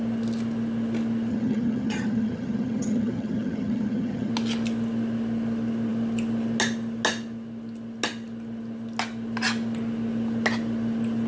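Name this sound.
cutlery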